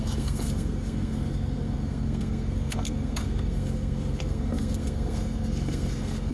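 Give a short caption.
Car engine idling, heard from inside the cabin as a steady low hum, with a few faint clicks and rustles.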